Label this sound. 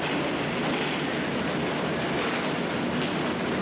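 race cars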